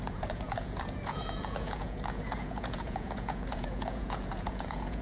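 Hooves of two horses clip-clopping on a paved road at a walk, an uneven run of sharp clops, several a second.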